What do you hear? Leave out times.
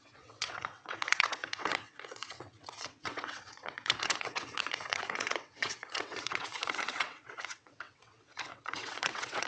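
Plastic courier mailer bag crinkling and rustling as it is handled and cut open with scissors, with irregular snips and tearing.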